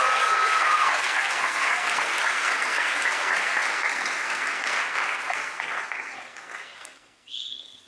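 Audience applauding, dying away about six to seven seconds in, with a short high-pitched sound just after.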